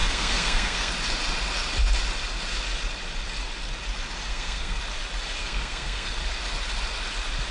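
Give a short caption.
Whitewater rapids rushing and splashing around a kayak, heard from a camera mounted on the boat, with a low buffeting rumble on the microphone.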